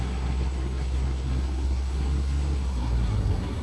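Steady low rumble of a motor vehicle's engine running nearby, its pitch shifting slightly about three seconds in.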